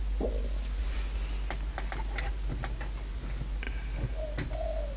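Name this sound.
light bulb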